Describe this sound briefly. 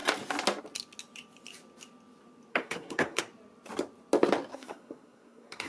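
Kitchen utensils clattering and clinking as they are taken out of a wooden drawer one handful at a time, in an irregular string of knocks.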